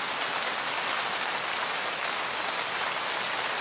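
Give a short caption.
Steady rain falling on a surface, an even hiss with a few faint, sharper drop ticks now and then.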